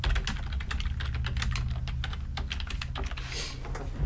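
Typing on a computer keyboard: a quick, irregular run of key clicks over a low steady hum.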